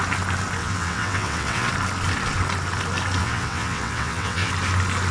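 Pansit broth with vegetables boiling in a wok: a steady bubbling hiss with small fine pops, over a steady low hum.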